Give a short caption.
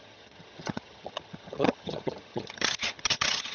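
A cordless impact wrench zips in a few short bursts, loosening aluminium transaxle case bolts, among clinks and knocks of metal tools and parts being handled.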